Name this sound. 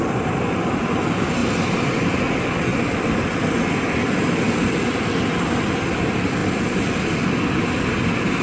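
jet engine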